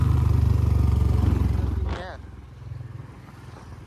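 Royal Enfield Bullet 350's single-cylinder engine through an aftermarket 'Mini Punjab' silencer, held on the throttle with a loud, rapid exhaust beat. The throttle is let off about two seconds in, and the exhaust drops to a much quieter, lower beat.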